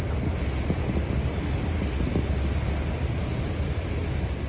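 Haramain high-speed train running at speed, heard from inside the passenger cabin: a steady low rumble.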